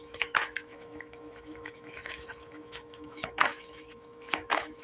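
A deck of playing cards being shuffled by hand, giving irregular soft snaps and flicks of card on card several times a second, with a faint steady hum underneath.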